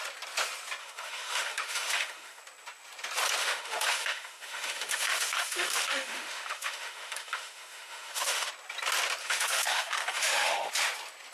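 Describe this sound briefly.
Stiga rod hockey game in play: a fast, irregular clatter of hard plastic clicks and knocks as the rods are pushed and twisted and the plastic players, puck and boards strike one another.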